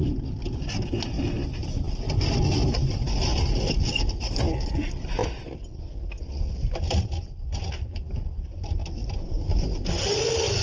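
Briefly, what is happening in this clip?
Scraping and clicking of flexible aluminium vent liners being worked onto a gas fireplace insert's exhaust and intake collars.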